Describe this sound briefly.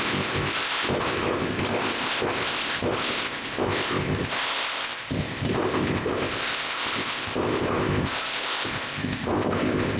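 Aerial firework shells bursting in a dense, continuous barrage.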